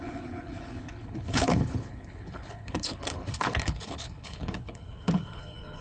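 Hands rummaging through a drawer: a loud scrape about one and a half seconds in, a run of scrapes and rustles of papers, then a sharp knock about five seconds in.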